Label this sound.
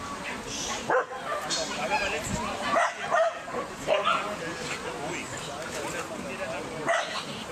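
dog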